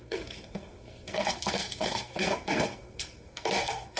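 Wooden spoon scraping wet rinsed rice out of a plastic container into a glass baking dish: a series of short scrapes and taps, with quieter gaps between them.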